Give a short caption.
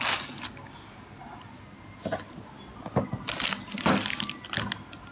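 Plastic bags holding sewing machine spare parts crinkling in short bursts as they are handled.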